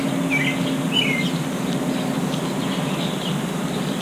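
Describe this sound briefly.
Backyard songbirds chirping.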